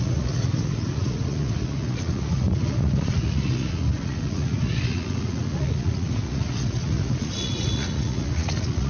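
Steady low outdoor rumble with no rhythm, with a brief high-pitched squeak about seven and a half seconds in.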